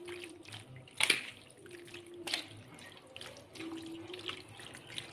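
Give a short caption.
Chicken pieces being mixed by hand and spoon into a yogurt-and-spice marinade in a plastic bowl: wet squelching, with irregular sharp knocks of the spoon against the bowl.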